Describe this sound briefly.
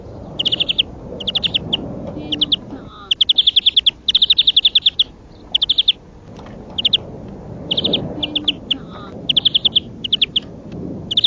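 European greenfinch singing: short bursts of rapid, high trilled notes repeated again and again with brief pauses between them.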